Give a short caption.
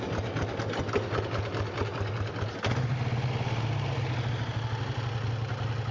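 A 1955 Vincent Black Knight's 998 cc V-twin idling with an even beat, just after starting.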